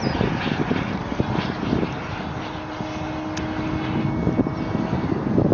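Jet aircraft flying overhead: a steady, noisy engine sound with a faint whine in it. It eases slightly in the middle and grows again near the end of the pass.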